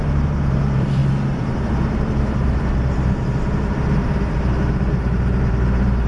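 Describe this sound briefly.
Engine drone and road noise inside a moving vehicle's cabin, steady and low-pitched.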